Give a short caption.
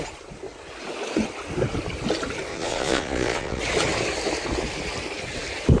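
Wind gusting over the microphone and water lapping against a small fishing boat.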